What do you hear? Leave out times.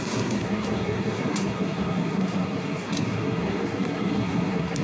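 Plastic food packaging of an instant tteokbokki cup being handled and unwrapped: crinkling and rustling of wrap, bag and foil packet.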